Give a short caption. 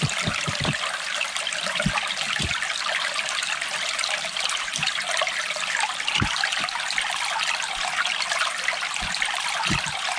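Stream water trickling steadily, with scattered knocks and clunks of flat stones being set on a dry-stone wall.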